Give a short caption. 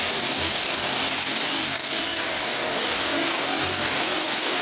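A pack of racing karts' engines running hard as they race past, the sound swelling and fading several times as groups of karts come by.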